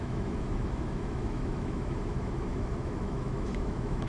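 Steady low outdoor rumble. Just before the end, a sudden loud noisy burst cuts in.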